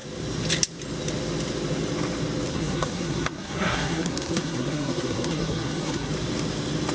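A steady low mechanical hum throughout, with a few sharp clicks and scrapes of a plastic wiring connector and wires being handled.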